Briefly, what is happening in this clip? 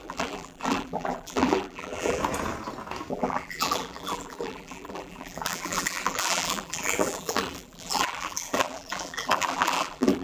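Close-miked ASMR eating sounds of a green jelly dessert being bitten and chewed: a dense, uneven run of short sharp clicks and mouth smacks.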